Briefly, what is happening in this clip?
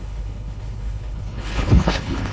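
A karate gi's cotton snapping and rustling and bare feet stepping and sliding on the mat through the closing movements of a kata.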